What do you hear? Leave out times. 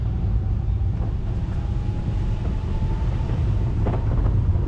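Wind buffeting the microphone outdoors, a steady low rumble, with scattered small clicks and crackles over it.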